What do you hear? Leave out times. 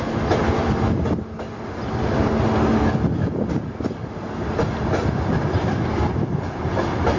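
Suburban electric train (elektrichka) running on the track, heard from aboard: a continuous rumble of wheels on rails with clickety-clack over the rail joints.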